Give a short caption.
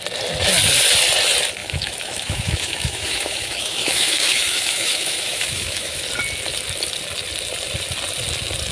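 Onion, garlic and masala paste sizzling as they fry in an aluminium pan over a wood fire, with swells of louder sizzling and scattered clicks.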